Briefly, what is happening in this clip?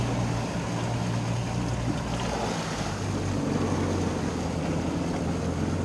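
Boat engine running at low speed.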